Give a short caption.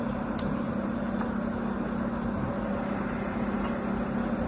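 Kinetic sand being pressed and smoothed into a plastic mould by hand, with a few faint clicks, over a steady low hum.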